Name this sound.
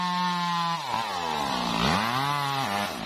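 chainsaw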